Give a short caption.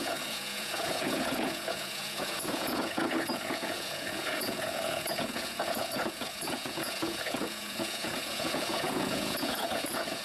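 Two Synchrome Beyblades, Griffin Dragoon SA165WSF and Golem Behemoth F230TB, whirring and scraping as they spin across a plastic Tornado Bey-Stadium floor, with sharp clacks scattered throughout as they strike each other.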